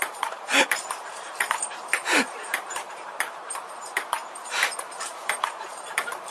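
Table-tennis ball clicking irregularly as it bounces on the table and is batted back by a dog's mouth. A short falling vocal sound comes about two seconds in.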